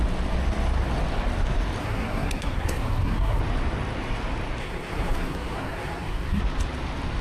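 Steady low rumble of street traffic mixed with wind buffeting the action camera's microphone, with a few light clicks about two and a half seconds in.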